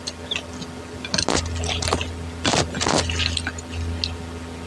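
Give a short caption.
Close-up crunching and chewing of crispy KFC fried chicken.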